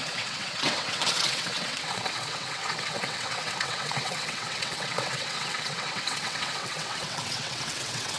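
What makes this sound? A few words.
chicken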